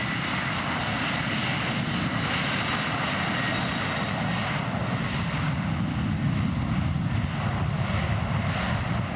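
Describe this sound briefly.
Boeing 737-800's CFM56-7 jet engines running as the airliner taxis, a steady loud jet noise over a low rumble.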